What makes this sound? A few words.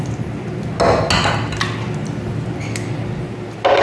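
kitchen utensils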